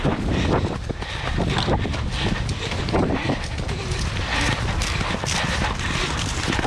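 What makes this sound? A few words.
horse hooves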